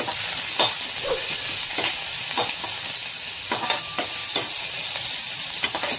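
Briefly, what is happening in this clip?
Sliced onions sizzling and frying in hot mustard oil in a kadhai, with a steady hiss and a metal spatula scraping and clicking against the pan as they are stirred.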